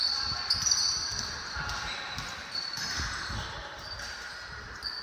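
Basketball play on a court: sneakers squeaking in short high chirps and the ball thudding on the floor, over the voices of players and spectators.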